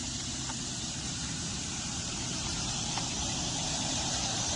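Ford F-150 pickup truck's engine running at low speed as the truck rolls slowly closer, growing a little louder toward the end, over a steady high hiss.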